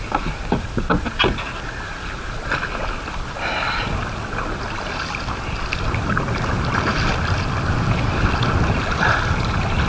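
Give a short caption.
Kayak paddling in the sea: the paddle blades splashing in and water trickling off them, over a steady wash of water.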